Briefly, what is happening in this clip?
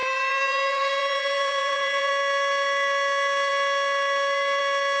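Tornado warning siren wailing.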